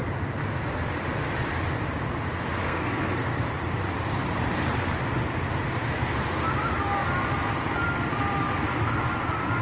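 Steady road traffic noise from cars driving along the adjacent city street.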